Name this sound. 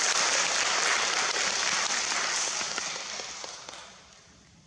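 applause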